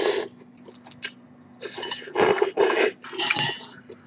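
A sip slurped from a metal spoon of noodle soup, then short eating noises. About three and a half seconds in comes a sharp clink with ringing as the metal spoon is set down against the ceramic bowl.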